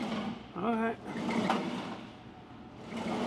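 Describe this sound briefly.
Indistinct voices talking on and off over a steady low hum.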